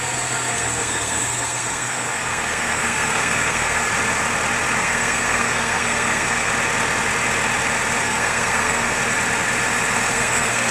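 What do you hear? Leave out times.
Valtra tractor's diesel engine running steadily while it powers the crane and grapple.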